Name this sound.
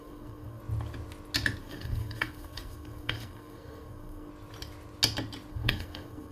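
hand tools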